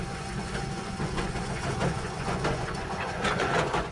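Motorized target carrier of an indoor range running along its overhead rail, bringing the target back to the bench with a steady motor hum and whir. It rattles louder about three and a half seconds in as the hanger comes close.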